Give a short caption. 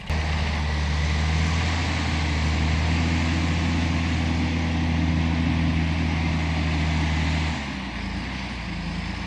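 John Deere 8520 tractor's six-cylinder diesel engine running under load while pulling a five-furrow reversible plough.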